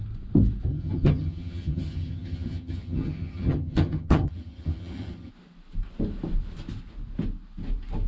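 Irregular knocks and thumps as van wall panelling and insulation are handled and pressed into place, with a quick cluster of sharp knocks about three and a half seconds in.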